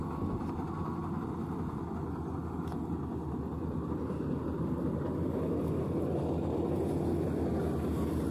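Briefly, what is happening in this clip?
Maxxi NDR85 Turbo Matic combine harvester working through standing rice.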